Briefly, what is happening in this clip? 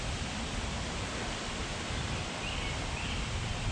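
Outdoor background noise: a steady low rumble and hiss.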